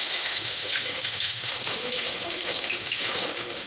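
Fish pieces deep-frying in hot mustard oil: a steady sizzle thick with small crackles and pops.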